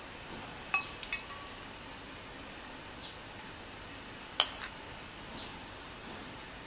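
Metal spoon clinking a few times against a glass dish while scooping out set jelly, the loudest clink a little before four and a half seconds in, over a low steady hiss.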